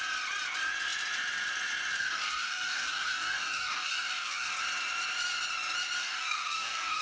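Hegenscheid 105 underfloor wheelset lathe turning a railway wheel: the cutting tool gives a loud, continuous high-pitched squeal against the wheel, its pitch wavering and dipping slightly midway before rising again near the end.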